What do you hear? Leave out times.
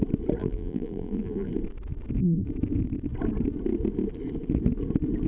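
Muffled underwater rumble of moving water against a submerged camera housing, a steady low noise with almost nothing above it.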